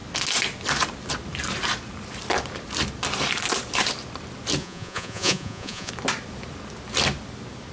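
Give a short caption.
Clear slime mixed with red makeup and glitter being pressed, folded and stretched by hand, giving irregular sticky pops and crackles.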